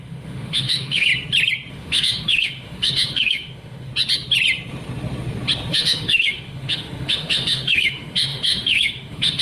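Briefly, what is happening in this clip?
Sooty-headed bulbul (kutilang) singing continuously, with rapid runs of chirping notes in clusters separated by short pauses.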